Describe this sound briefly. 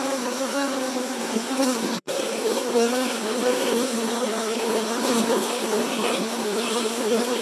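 Saskatraz honeybees from a newly installed package buzzing at the hive entrance.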